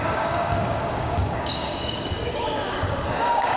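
A basketball bouncing on a gym floor during a game, with repeated dull thuds and short high squeaks of sneakers on the court.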